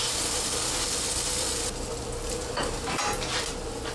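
Slice of egg-battered bread frying in a pan, a steady sizzling hiss. Two short clicks come about three seconds in.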